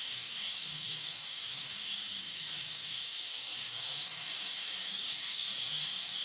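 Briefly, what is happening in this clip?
Laser cutting head on a Z1325 laser cutting machine cutting acrylic sheet.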